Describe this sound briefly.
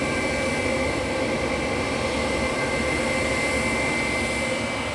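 Turbofan engines of an Airbus A321 running at taxi power: a steady jet hiss with a high whine.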